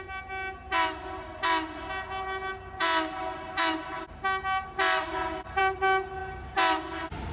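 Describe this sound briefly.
Electric multiple-unit passenger trains sounding their horns.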